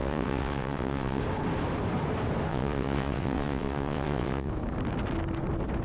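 Steady running noise of the Darjeeling Mail passenger train in motion, with wind buffeting the microphone. A little past halfway the high hiss drops away abruptly.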